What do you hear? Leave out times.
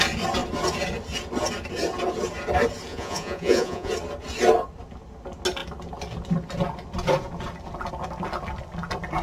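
Kitchen cooking sounds.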